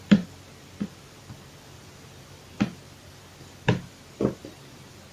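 About five faint, irregular taps on an iPad's glass screen while making selections on the touchscreen.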